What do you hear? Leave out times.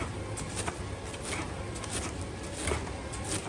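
Steady low rumble of a moving vehicle, with frequent light clicks and rattles.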